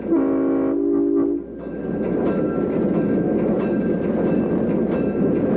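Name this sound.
diesel locomotive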